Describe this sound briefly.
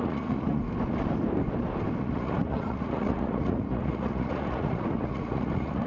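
A vehicle's engine running steadily, a constant droning hum over a loud rush of wind noise.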